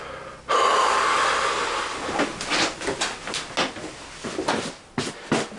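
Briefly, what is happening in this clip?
A man breathing hard.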